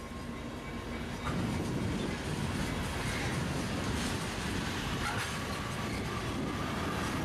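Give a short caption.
Diesel freight locomotives pass with engines running and sound a multi-note air horn in two blasts.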